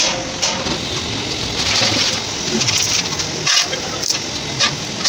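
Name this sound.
hammer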